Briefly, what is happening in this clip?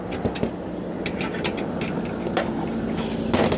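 Scattered sharp clicks and knocks of hand work on hardware.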